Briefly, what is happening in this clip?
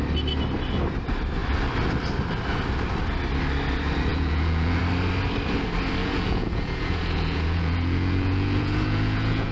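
Honda CBR250R single-cylinder motorcycle engine running under way, its pitch repeatedly climbing and dropping as the throttle is rolled on and off through the bends, over steady wind and road noise.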